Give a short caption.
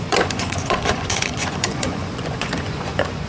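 Irregular plastic clicks, knocks and rattles of a D-Cobra M416 spring toy rifle being handled as parts are fitted to its front end, with a few louder knocks among many small clicks.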